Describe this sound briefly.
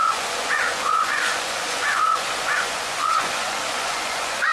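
A bird calling.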